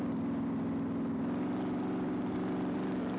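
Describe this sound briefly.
Vintage modified dirt-track race car's engine at speed, heard from inside the open cockpit, its pitch rising and falling as the throttle is worked through the turns.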